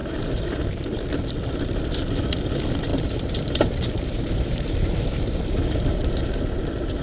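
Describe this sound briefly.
Mountain bike rolling over a rough dirt trail, heard from a camera mounted on the bike: a steady rumble of tyres and wind on the microphone, with frequent sharp clicks and rattles from the bike jolting.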